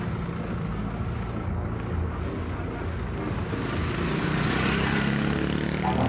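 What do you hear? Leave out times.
Touring bus with JGB Ibiza bodywork pulling away and driving close past.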